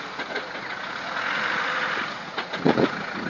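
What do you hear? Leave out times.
Land Rover Discovery's engine running at low speed as it crawls over rough off-road ground, its note swelling and easing.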